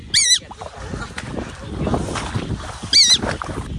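A bird giving two short, shrill, wavering calls about three seconds apart, over low rustling and handling noise.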